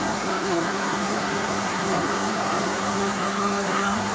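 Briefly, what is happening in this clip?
Whirlpool front-loading washing machine running with a steady motor hum, on a machine that will not spin.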